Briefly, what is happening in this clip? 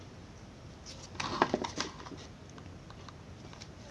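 Handling noises of ribbon crafting.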